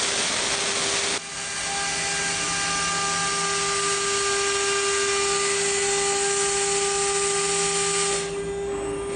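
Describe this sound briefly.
CNC router spindle on a rotary die-board cutting machine running with a steady high whine while its bit cuts into a curved plywood die board.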